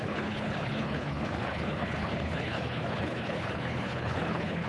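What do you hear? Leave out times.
International Harvester super stock pulling tractor's diesel engine running steadily at low speed.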